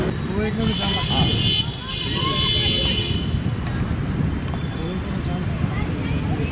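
Live sound of an outdoor field hockey match: steady background noise with scattered distant voices, and a high steady tone from about half a second in for two seconds or so that comes back near the end.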